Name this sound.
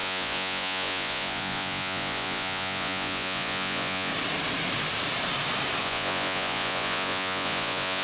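waterfall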